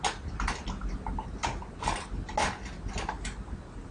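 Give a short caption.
Wire dog crate door rattling and clinking in irregular metallic clicks and knocks as a yellow Lab puppy noses at the latch from outside and a golden retriever pushes at the door from inside.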